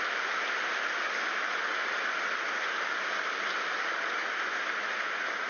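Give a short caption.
A large seated audience applauding steadily.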